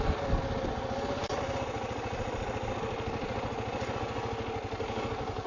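Motorcycle engine running at low speed as the bike rolls along a dirt track, heard faintly as a steady, fast low pulsing. The sound cuts out for an instant about a second in.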